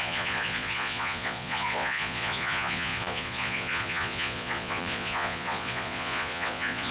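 Hot cooking oil sizzling and crackling as strands of instant potato fries dough are pressed into it and start to deep-fry. The sizzle brightens just after the start, then goes on steadily.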